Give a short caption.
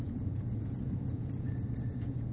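Steady low rumble of an Airbus A330-200 heard inside the cabin as it taxis after landing, its engines running at low power.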